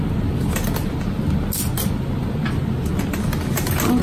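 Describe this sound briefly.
Light clicks and clinks of plastic sewing clips and the bag's metal hardware as the bag is handled and clipped together, over a steady low hum.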